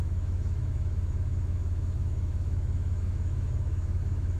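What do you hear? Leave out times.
Vehicle engine idling: a steady low rumble with a fine, even pulse.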